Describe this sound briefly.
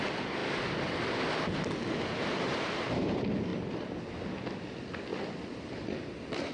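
Firecrackers going off.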